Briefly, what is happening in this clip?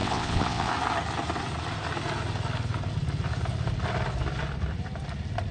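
Ice cubes clattering and rattling as they are poured out of a plastic bag into a plastic tub.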